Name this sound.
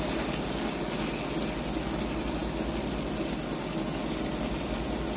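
simmering pan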